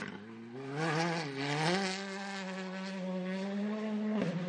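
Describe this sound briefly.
Rally cars at full effort on a gravel stage, heard in three clips joined by abrupt cuts. Each engine's pitch climbs hard and drops back again and again through gear changes and lifts, with some tyre noise on the loose surface.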